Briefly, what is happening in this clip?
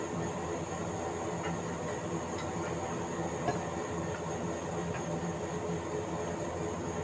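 Large vertical band saw running steadily while timber is pushed through the blade, giving a high steady whine over an even hiss.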